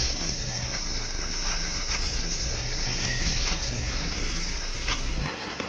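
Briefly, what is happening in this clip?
Car horns honking among a crowd's voices and vehicle noise.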